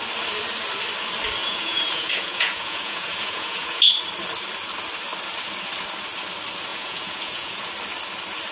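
Chicken pieces frying with onions in oil in a pot on high heat: a steady sizzle and bubble as the meat gives up its water. There are a few sharp clicks between about one and a half and three and a half seconds in.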